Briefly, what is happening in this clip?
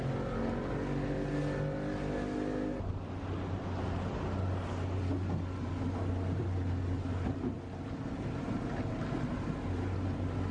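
Boat engine running under way, with water and wind noise.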